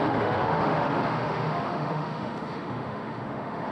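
Background traffic noise: a motor vehicle's low engine hum that fades out about two seconds in, over a steady rushing noise.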